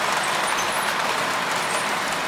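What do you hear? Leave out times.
Several HO-scale model trains running on a layout: a steady rolling clatter of small wheels on track, slowly fading.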